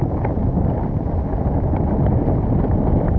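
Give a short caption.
Wind rushing over the microphone of a camera riding on a mountain bike, with scattered light clicks and rattles from the bike on rough ground.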